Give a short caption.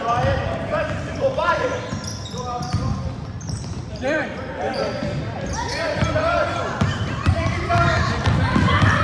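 Youth basketball game on a hardwood gym floor.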